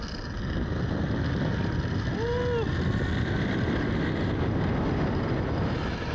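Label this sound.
wind noise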